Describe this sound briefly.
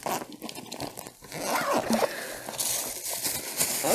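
Rustling, crinkling and small irregular knocks of objects being handled as someone rummages about.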